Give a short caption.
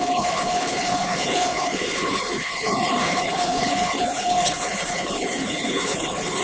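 Cam grinder finish-grinding a main journal of a Viper V10 camshaft: the wheel runs steadily against the turning journal under flowing coolant, a constant whine over a hiss.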